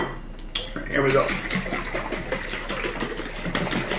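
Water and honey sloshing in two capped glass mason jars being shaken by hand, after a knock of glass at the start: the water shake test for real versus imitation honey.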